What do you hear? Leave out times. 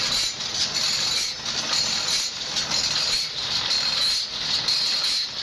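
Automatic band-saw blade sharpening machine running: its electric motor drives a grinding wheel into the saw teeth while the pawl feed steps the blade on tooth by tooth.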